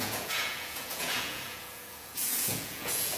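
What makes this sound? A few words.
tray sealer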